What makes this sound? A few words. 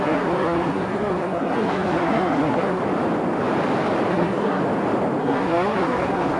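rushing water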